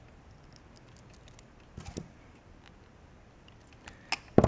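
Hand crimping pliers squeezing insulated butt connectors onto car stereo speaker wires, with small plastic clicks from handling the connectors. Two light clicks come about two seconds in, and the loudest crunch, the crimp closing, comes near the end.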